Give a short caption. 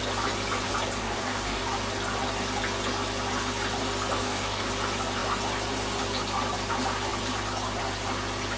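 Aquarium water bubbling and trickling steadily, over a steady low hum.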